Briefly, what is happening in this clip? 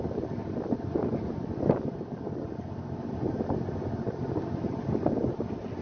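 Fishing boat's engine humming steadily under gusting wind on the microphone, with waves washing against the hull as the boat rocks.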